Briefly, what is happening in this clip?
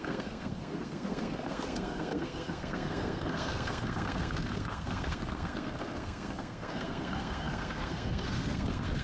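Mountain bike ridden along a rough dirt trail: tyres rolling over dirt and stones with the frame and parts rattling at each bump, under steady wind rush on the camera microphone.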